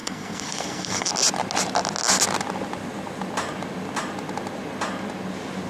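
Siamese kittens stirring and nuzzling on a blanket: soft rustling and scratching of fur and paws on fabric, with a cluster of louder scratchy rustles about one and a half to two and a half seconds in, then a few faint clicks.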